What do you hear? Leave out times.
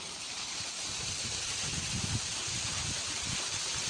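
Small waterfall splashing down a stacked stone wall into a shallow pool.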